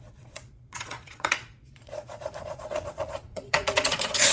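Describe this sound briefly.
Hands handling stencil film and grid-lined transfer tape, peeling and pressing the sheets. Scattered crinkles and clicks of plastic film and paper.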